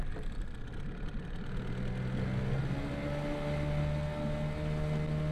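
Evinrude outboard motor running with the boat under way, under rushing wind and water noise. A steady engine note comes through about two seconds in.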